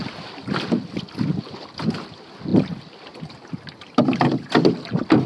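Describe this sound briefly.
Canoe being paddled: irregular paddle strokes splashing through the water.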